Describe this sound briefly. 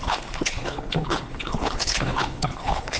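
Fingers digging into and tearing the juicy red flesh of a mini watermelon: a dense, irregular run of wet crackles and squishes, close to the microphone.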